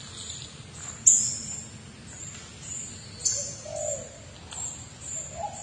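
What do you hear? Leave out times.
Forest birds calling.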